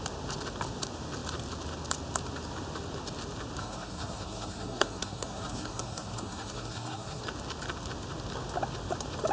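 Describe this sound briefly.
Guinea pig chewing timothy hay.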